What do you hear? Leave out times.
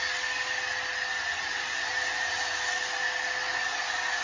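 Bissell ReadyClean 10.8V cordless stick vacuum running as it is pushed over a shaggy rug: a steady motor whine over a rush of air.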